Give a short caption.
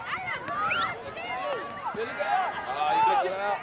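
Several voices calling and shouting over one another, with no clear words, from players and people on the sideline of a youth soccer game.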